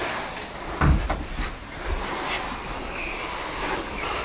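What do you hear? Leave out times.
A person being dragged across a carpeted floor into a closet: soft rustling broken by a handful of thumps and knocks.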